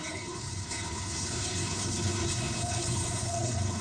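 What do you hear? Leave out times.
Two CN diesel freight locomotives sound their air horn for the crossing.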